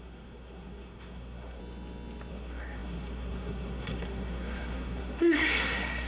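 Steady electrical hum of room tone, rising as the sound fades in. About five seconds in, a person's short sigh: a brief voiced sound followed by a breathy exhale that fades over about a second.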